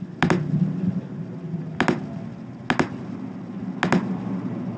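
Computer mouse button clicking four times, one to two seconds apart. Each click is a quick two-part snap of press and release.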